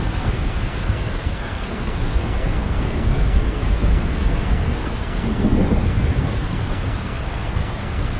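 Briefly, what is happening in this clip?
Wind buffeting the microphone: a steady low rumble with a hiss over it, swelling and easing at times.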